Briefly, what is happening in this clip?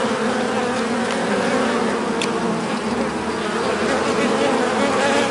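Bees in a beehive, a steady dense hum of many wings that hardly rises or falls.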